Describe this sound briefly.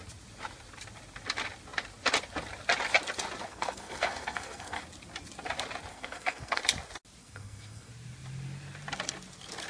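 Irregular light clicks and taps.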